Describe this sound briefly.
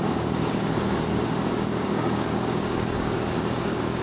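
Diesel suburban railcar's engine running as the railcar draws away. Its steady low note fades gradually as it recedes.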